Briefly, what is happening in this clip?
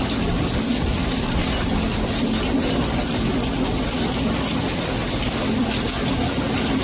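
Steady monsoon rain falling and water splashing, with frequent brief louder drip hits scattered through it.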